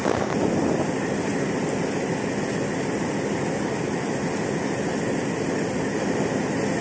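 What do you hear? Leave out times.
Diesel locomotive engine running steadily, close up, while it is brought up to a passenger coach for coupling.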